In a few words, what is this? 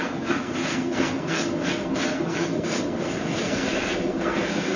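paintbrush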